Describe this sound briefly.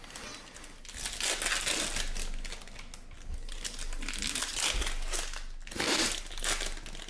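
Foil trading-card pack wrappers being torn open and crinkled by hand, in repeated bursts of crackling.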